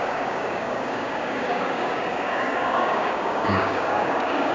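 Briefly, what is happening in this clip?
Steady rumbling noise of a phone camera carried while walking along a hard marble-floored corridor.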